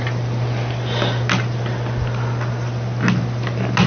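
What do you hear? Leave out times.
Light plastic clicks and knocks of toy train track pieces being handled and fitted together on a wooden table, scattered and irregular.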